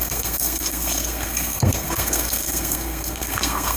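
Wooden spatula stirring thick, wet gochujang paste in a glass bowl: soft wet squelching with light scattered clicks, and one louder knock just under two seconds in.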